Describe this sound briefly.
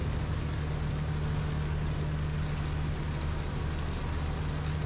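Engine of the passenger ship Sabuk Nusantara 71 running steadily: an even low hum with a rushing noise over it.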